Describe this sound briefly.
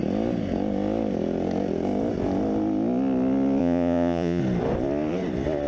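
Honda motocross dirt bike engine under hard riding, revving up and down through the gears.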